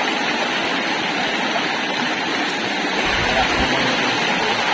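Shallow rocky stream running fast over stones, a steady wash of rushing and splashing water.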